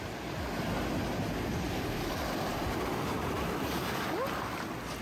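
Small waves breaking and washing up a pebble beach, swelling to a peak about four seconds in and then easing, with a brief rising squeak near the end.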